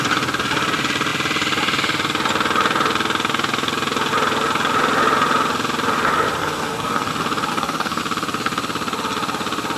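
Motorcycle engine running steadily while riding, heard from a helmet-mounted camera, swelling slightly about halfway through.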